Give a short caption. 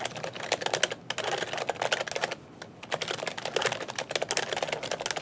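Continuous typing on a Skydigital NKEY 8K membrane keyboard, broken by a few short pauses.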